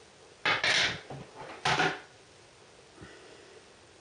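Two short clattering handling noises about a second apart, as hairstyling tools (a plastic hair clip and the curling wand) are knocked and picked up.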